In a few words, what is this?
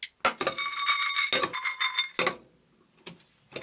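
blender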